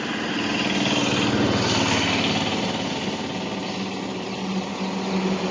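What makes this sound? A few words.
engine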